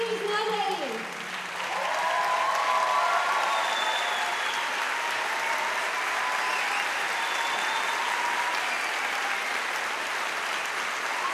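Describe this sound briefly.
A large audience applauding steadily, with scattered voices calling out over the clapping.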